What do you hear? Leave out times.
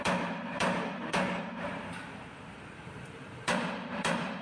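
Hammer blows on steel at a truck propeller shaft's universal joint, knocking the joint out.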